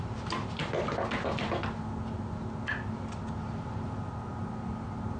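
A plastic ketchup bottle being handled: a quick run of short clicks and taps, then a single click about a second later, followed by quiet room tone.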